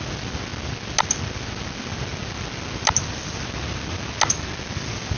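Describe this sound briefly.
Computer mouse clicking.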